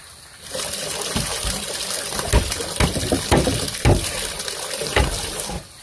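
Bamboo knocking on bamboo, about six sharp knocks, as a bamboo rail is worked into its joint on a bamboo post, over a steady hiss.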